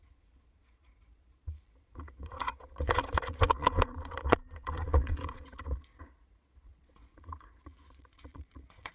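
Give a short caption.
Paintball gunfire.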